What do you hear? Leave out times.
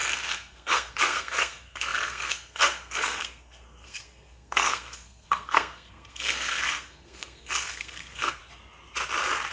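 Table knife scraping mayonnaise across a slice of toasted bread, a series of irregular scraping strokes.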